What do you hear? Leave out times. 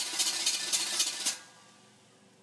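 A 1973 Camaro Z28's small-block V8 being cranked over by its starter.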